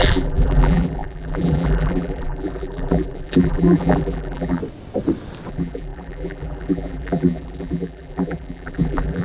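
Small clicks, knocks and rustles of hands unhooking a largemouth bass aboard a kayak, after a loud, brief burst of noise right at the start.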